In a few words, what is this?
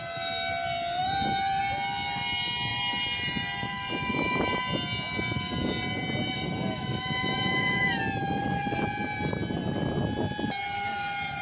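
RC plane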